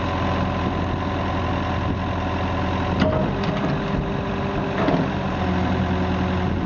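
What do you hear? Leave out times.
Komatsu PW110 wheeled excavator's diesel engine running steadily while the hydraulic boom, arm and bucket are worked.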